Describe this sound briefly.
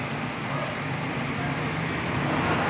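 Electrolux Mini Silent 3 kg washing machine running its wash cycle.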